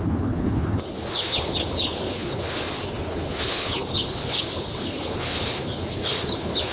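Small birds chirping in quick clusters of short high chirps over a soft outdoor ambience with repeated hissy swishes. Before about half a second in, a low steady rumble that cuts off abruptly.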